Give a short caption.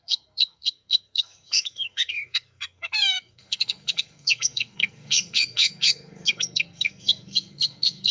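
Long-tailed shrike (cendet) singing a fast, varied chatter of rapid high notes.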